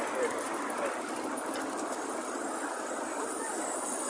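Steady street background noise with faint voices of passers-by.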